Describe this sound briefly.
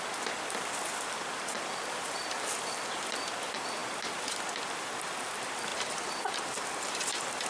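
White chickens pecking at vegetables on a wooden feeding board: irregular sharp taps of beaks striking the food and boards, a few of them louder, with a few quiet clucks among them.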